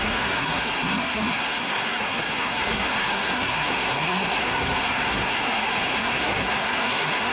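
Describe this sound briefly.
Motor engine noise, dense and steady.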